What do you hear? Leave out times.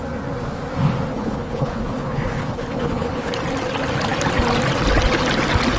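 Flies buzzing over sewage running from an overflowing manhole, the running water slowly growing louder.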